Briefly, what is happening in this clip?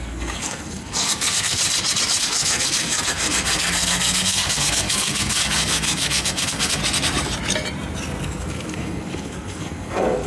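Fast, even back-and-forth scrubbing strokes, in three long bouts with quieter pauses between them: a surface under the truck being rubbed clean by hand.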